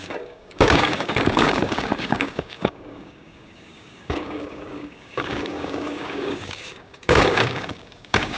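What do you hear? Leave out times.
Trials jib bike ridden through a bike-park jump line.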